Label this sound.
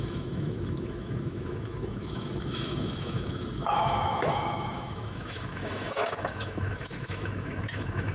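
beer pouring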